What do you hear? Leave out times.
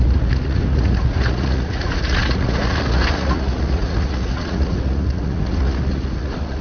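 Wind buffeting a body-worn camera's microphone during a downhill ski run: a steady, loud, low rush that swells and eases at times.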